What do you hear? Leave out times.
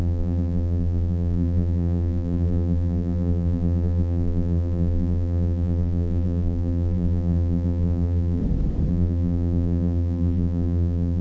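Airbus A320-200 heard from inside the cabin on its takeoff roll and initial climb: the jet engines at takeoff thrust and the airframe and wheels rumbling make a loud, steady noise, with a steady mid-pitched hum running through it.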